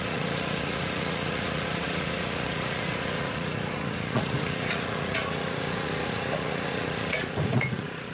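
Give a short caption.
An engine running steadily at idle.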